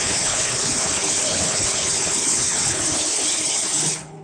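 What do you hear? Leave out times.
Stovetop pressure cooker venting steam under its weight valve.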